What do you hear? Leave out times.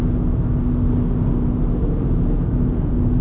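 Steady road and engine noise from a 2024 Audi A3 Sportback 1.5 TFSI, a turbocharged four-cylinder petrol, driving along.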